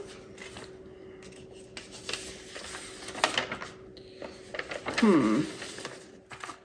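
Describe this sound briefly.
Small clicks and rustles of objects being handled, over a faint steady hum.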